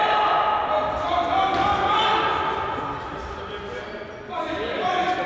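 Futsal players shouting to each other in a large echoing sports hall, with a ball thudding and bouncing on the wooden court.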